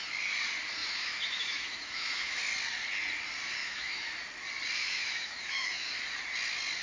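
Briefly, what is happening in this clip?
Many birds calling at once: a continuous chatter of short, overlapping calls with no pause, a few louder calls standing out here and there.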